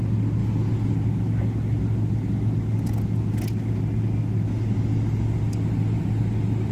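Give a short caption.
Steady drone of an airliner cabin with the jet engines running as the plane taxis, a strong low hum under an even rushing noise.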